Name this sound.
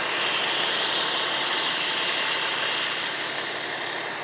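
fire truck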